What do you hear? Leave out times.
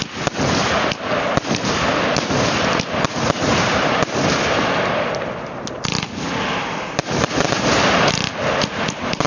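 Heron Professional Powerbox 1 compound firework cake firing.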